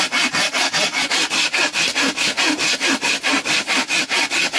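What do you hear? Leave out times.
Handsaw cutting a thin wooden board in quick, even back-and-forth strokes.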